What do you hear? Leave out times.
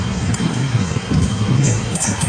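Wind buffeting the microphone in uneven gusts.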